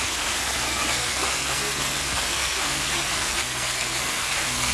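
Rain-swollen runoff rushing down a steep concrete hillside drain in a steady, even torrent of water.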